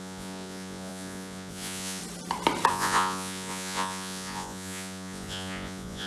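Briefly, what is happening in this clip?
Metal spoon scraping and clinking against a plastic food container as stroganoff is scooped out.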